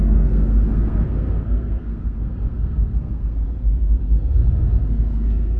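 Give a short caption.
City street traffic: road vehicles running past on a multi-lane road.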